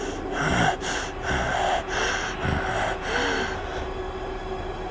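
A woman crying, with quick gasping breaths and short sobs about two a second, which die away about four seconds in.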